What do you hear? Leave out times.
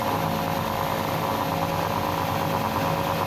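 Belt sander running steadily after being switched on: a constant motor hum with the rush of the moving sanding belt, unchanging throughout.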